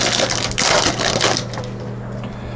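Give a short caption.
Trading card pack and cards handled by hand.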